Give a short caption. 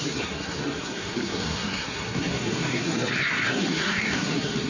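City road traffic heard from an elevated walkway, a steady din of vehicles.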